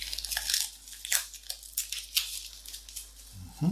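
Masking tape being pulled off the roll and torn into pieces: a crackly rasp at first, then a string of sharp ticks and snaps. A short low sound comes near the end.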